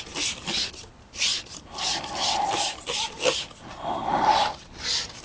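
Trigger spray bottle squirting leather cleaner onto a leather car seat in quick repeated pumps, about three short hissing squirts a second with a brief pause a little after the start.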